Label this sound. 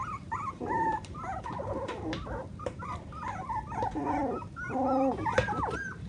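puppy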